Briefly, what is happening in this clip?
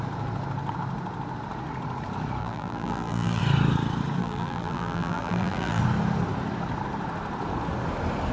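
Street traffic.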